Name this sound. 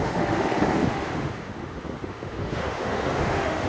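waves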